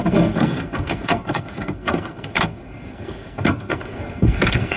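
Irregular plastic clicks, knocks and rattles of a Ford Windstar's lower dashboard trim panel being tugged and worked loose, its retaining clips stuck so it is hung up; the loudest knocks come about four and a half seconds in.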